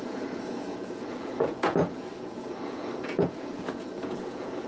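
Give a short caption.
A few sharp knocks and clatters on a wooden table while hands knead a ball of bread dough.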